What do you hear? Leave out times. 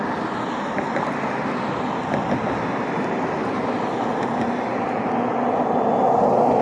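Street traffic: cars driving past.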